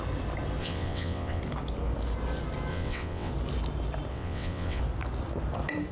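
Close-up eating sounds: wet chewing and lip smacking, with fingers squishing rice and vegetable curry. Sharp mouth clicks come throughout, one louder about five and a half seconds in, over a low steady hum.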